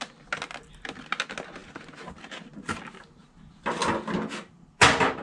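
Clear plastic blister packaging crinkling and clicking as a vinyl Funko Pop figure is worked free of it, with a few louder rustles of the plastic in the last two seconds.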